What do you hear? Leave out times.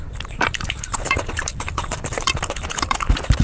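Close-miked eating by hand: fingers squishing and mixing soft food on a steel plate, and wet mouth clicks while chewing, making a dense run of small sharp clicks and squelches with soft low thumps.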